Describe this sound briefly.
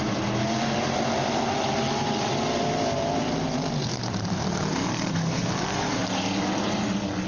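Several vintage race car engines running at racing speed around a dirt oval, overlapping, their pitch falling and rising as the cars lift off for the turns and accelerate again.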